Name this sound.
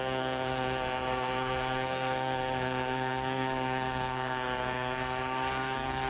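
chainsaw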